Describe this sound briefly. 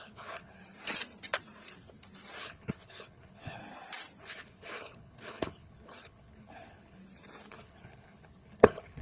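Hands scraping and pressing coarse sand around a plastic mould in a plastic tray.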